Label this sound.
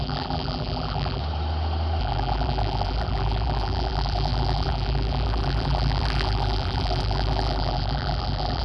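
truck engine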